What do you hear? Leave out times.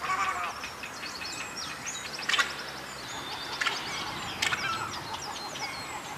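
Egrets calling: short calls at irregular intervals.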